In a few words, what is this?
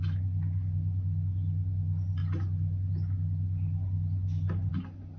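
machine hum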